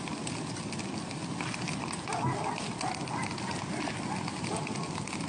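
Burning brush pile crackling faintly, with scattered small pops and snaps.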